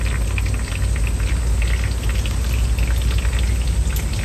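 Tractor transmission/hydraulic oil dripping and trickling into a drain pan, a scatter of small irregular drips over a steady low hum; the oil carries moisture.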